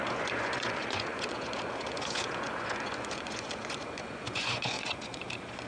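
Distant airplane noise fading slowly, with scattered sharp clicks and crackles as the camcorder is handled and swung down.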